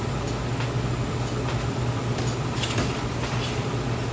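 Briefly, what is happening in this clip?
Small metal clicks of side cutters working the pins of a USB connector on a circuit board: a handful of faint, irregularly spaced ticks.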